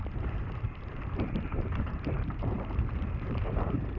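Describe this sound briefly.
Mountain bike descending a rain-soaked, muddy gravel trail: tyres hissing and splashing through mud and running water, the bike rattling and knocking over bumps, with wind noise on the microphone.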